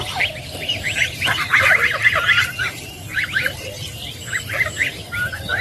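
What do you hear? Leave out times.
A flock of domestic geese and ducks calling softly while foraging: many short, overlapping calls and chatter.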